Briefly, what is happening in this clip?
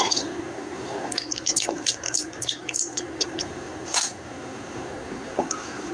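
Close-miked eating sounds.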